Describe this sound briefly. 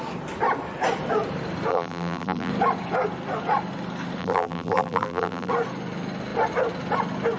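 A pack of street dogs barking at a leashed police dog.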